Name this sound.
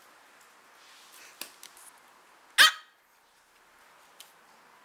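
dog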